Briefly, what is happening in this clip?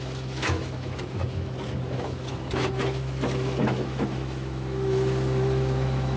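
MultiOne mini loader's engine running as the loader drives back and forth with its bucket, with a whine that comes and goes.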